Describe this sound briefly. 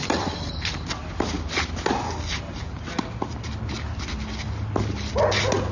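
Tennis balls struck by racket strings in a baseline rally on a clay court: sharp pops.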